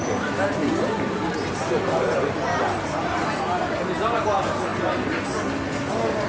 a walk on the street that is a filled with small shops, stands, cafes, restaurants, workshops. busy with tourists and locals.